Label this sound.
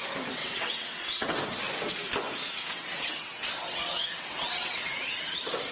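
RC truck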